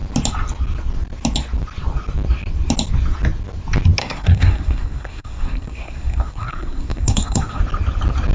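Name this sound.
computer keyboard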